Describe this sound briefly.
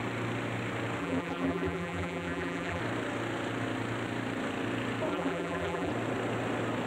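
Many hot air balloon inflator fans running together in a vast hangar: a steady, loud engine drone under a rushing noise.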